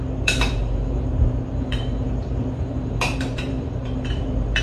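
A metal spoon clinking against ceramic bowls about seven times at irregular intervals, each clink with a short ring, as chunks of marinated raw tuna are spooned from one bowl into another. The first clink is the loudest.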